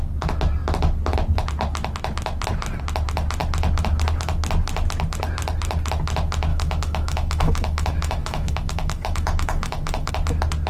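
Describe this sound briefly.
Fingernails tapping on a camera.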